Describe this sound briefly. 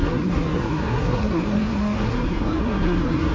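LS-swapped V8 car with a T56 six-speed manual accelerating through the gears.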